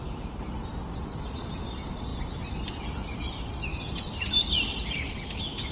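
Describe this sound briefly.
Songbirds singing in bursts of high chirps.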